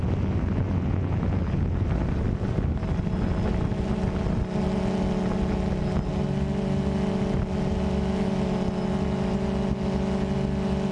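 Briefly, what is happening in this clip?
Loud, steady buzz of a DJI Phantom II quadcopter's electric motors and propellers, heard from the camera slung beneath it.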